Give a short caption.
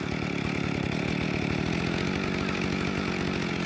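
McCulloch President two-stroke chainsaw idling steadily.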